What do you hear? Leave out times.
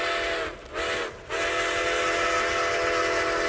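Six-chime steam locomotive whistle of the Santa Fe (ATSF) type, sounding a chord in blasts: long, long, short, long, the long-long-short-long grade-crossing signal.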